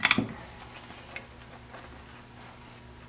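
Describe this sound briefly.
Irregular light clicks and taps of a Ford C6 transmission valve body and its small metal parts being handled on a workbench.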